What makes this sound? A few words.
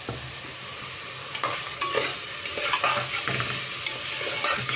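frying chicken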